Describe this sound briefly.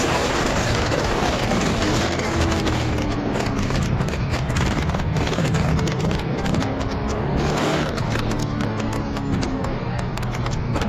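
Car engine and road noise inside the cabin during hard track driving, loud and harsh because the microphone is set to sensitive.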